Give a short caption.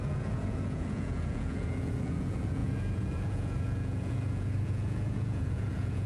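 BRDM-2 armoured car's V8 petrol engine running loudly as the vehicle drives off, a steady low drone with a fainter whine above it.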